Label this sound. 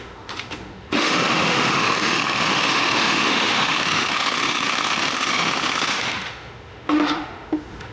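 impact wrench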